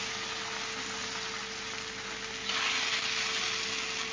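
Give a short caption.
Tomato rava dosa batter sizzling on a hot, lightly oiled tawa as it is poured.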